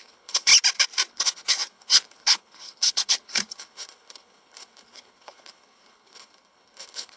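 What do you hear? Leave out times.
Honeybees buzzing steadily around an open hive.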